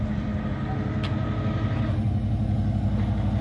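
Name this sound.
truck engine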